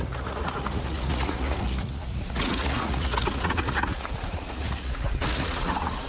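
Wind buffeting an action camera's microphone during a mountain-bike descent: a heavy, steady low rumble, with scattered knocks and rattles from the bike over rough ground.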